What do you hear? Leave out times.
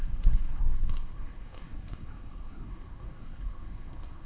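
Computer keyboard typing.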